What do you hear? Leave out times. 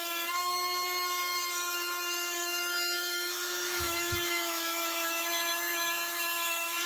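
Ryobi cordless trim router with a Roman ogee bit whining at speed.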